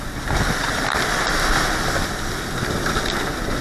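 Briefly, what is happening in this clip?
Sea water rushing and breaking along a sailboat's hull as it drives through heavy seas, in surges.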